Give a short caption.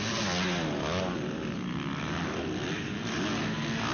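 Several motocross bikes' engines revving up and down as they race, their pitch rising and falling again and again and overlapping.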